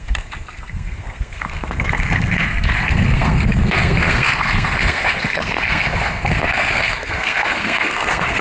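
Water splashing and churning as someone wades quickly through shallow water, loudest around three to four seconds in.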